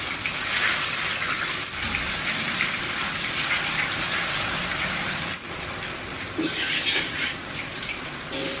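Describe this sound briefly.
Tofu frying in hot oil, a steady sizzle, with a metal spatula scraping and clinking against a wok as chilies are stir-fried.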